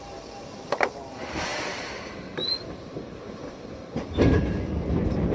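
Inside a Seibu 2000 series electric train standing at a station: low background noise from the car, a sharp clunk about half a second in, and a louder low rumble that starts about four seconds in.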